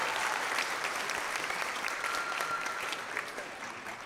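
Audience applauding, dense clapping that fades toward the end, with one held high tone about two seconds in.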